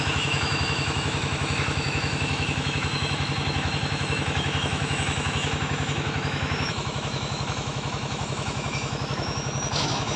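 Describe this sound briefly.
Small engine of a homemade concrete mixer running steadily.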